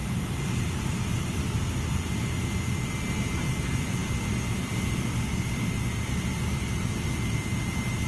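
Steady cabin drone of a DHC-3 Turbine Otter floatplane in flight, heard from inside the cabin: its Pratt & Whitney PT6A turboprop runs with a heavy low rumble and a thin, steady high whine over rushing air.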